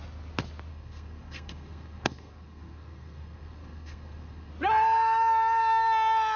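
Two sharp boot stamps on a hard court as a cadet marches and halts. About four and a half seconds in, a loud drawn-out shouted drill command follows, held on one pitch for about two seconds.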